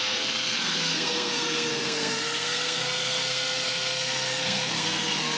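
Electric angle grinder grinding rust off a car's steel floor pan, running continuously with a steady whine that wavers slightly in pitch over a dense grinding hiss.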